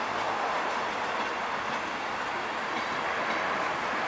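Passenger train coaches rolling past on the track: a steady rumble of wheels on rails.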